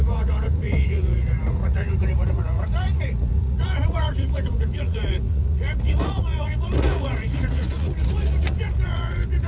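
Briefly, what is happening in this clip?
People talking off and on over a steady low rumble.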